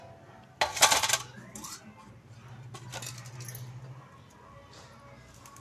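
Metal kitchenware being handled: a few light clinks and one loud, brief clatter a little over half a second in.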